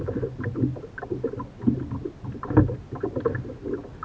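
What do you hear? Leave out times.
Kayak paddling: the paddle blades dipping and splashing, with water slapping and knocking against the hull in an irregular run of short splashes and knocks.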